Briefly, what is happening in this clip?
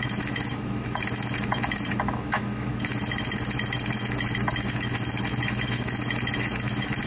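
Failing 2.5-inch SATA laptop hard drive running in a docking station: long runs of rapid mechanical ticking and clicking, broken now and then by brief pauses.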